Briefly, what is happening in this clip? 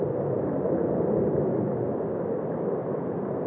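Steady rushing outdoor background noise, even and without distinct knocks or voices.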